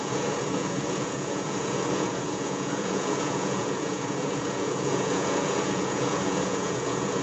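Kerosene stove burner running on used cooking oil, a steady rushing flame noise as the oil vaporizes in the still-preheating burner. The flame is still orange, not yet burning clean and blue.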